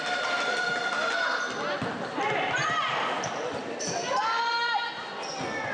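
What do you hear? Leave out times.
Basketball bouncing on a hardwood gym floor during play, with shouting from players and spectators and sneaker squeaks, all echoing in the gym.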